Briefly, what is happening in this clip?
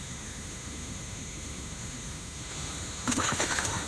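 An orange plastic ice-fishing box being handled as a caught fish is put into it.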